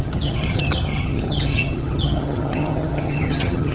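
Small birds chirping: a quick series of short, separate calls over a steady low rumble of wind on the microphone.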